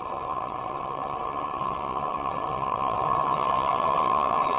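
Small birds chirping in short high calls, a few near the start and a longer run in the second half, over a steady faint background hiss.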